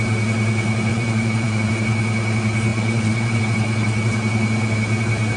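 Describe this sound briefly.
Steady machine hum, low and even, with a thin high whine over it.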